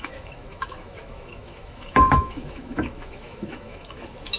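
Tableware clicking and clinking at a meal, with one louder knock about two seconds in that rings briefly, as of a cup or dish set down hard, and a smaller knock a second later.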